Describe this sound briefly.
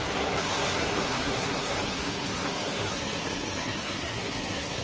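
White water of a fast mountain stream rushing over rocks: a steady, even rush with no breaks.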